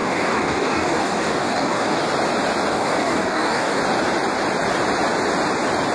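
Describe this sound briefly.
Muddy river in full flood, its fast floodwater rushing with a steady, loud, unbroken noise.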